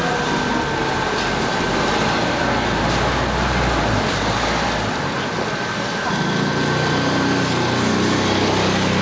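A small engine running steadily under loud, even background noise, with a deeper engine drone coming in about halfway through.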